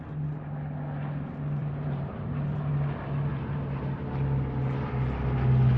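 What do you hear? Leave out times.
Boeing B-29 Superfortress's four Wright R-3350 radial engines and propellers running in a low flyover.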